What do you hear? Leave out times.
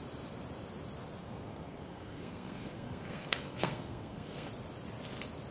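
Crickets chirring steadily at night, a thin high-pitched drone.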